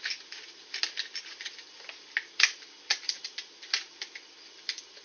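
Clear plastic lure packaging being handled and pressed shut: irregular sharp clicks and crackles, a few a second.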